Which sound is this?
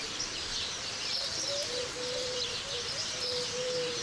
Soundscapes > Nature
Birds village Azores
birds in Agua de Alto, Azores
birds, nature